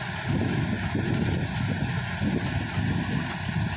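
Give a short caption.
Malwa multi-crop thresher running while pearl millet earheads are fed into it.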